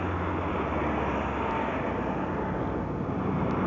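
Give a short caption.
Steady low engine rumble with a constant low hum and no distinct events.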